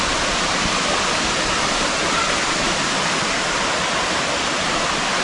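Waterfall rushing: a steady, even rush of falling water.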